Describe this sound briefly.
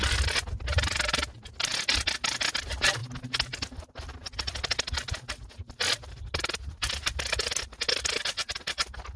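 A small shovel blade scraping and chopping at hard-packed snow in quick, irregular strokes.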